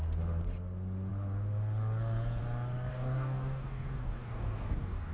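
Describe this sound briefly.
Chevrolet Cobalt's four-cylinder engine heard from inside the cabin, pulling away and accelerating through the manual gears.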